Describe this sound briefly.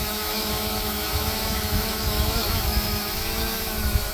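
Quadcopter drone's propellers humming as it flies, a steady multi-tone whine over low wind rumble.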